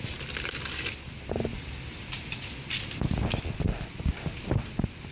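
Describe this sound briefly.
Dry leaves crackling and rustling under Rhodesian Ridgeback puppies' paws in irregular short bursts, with a few soft thumps.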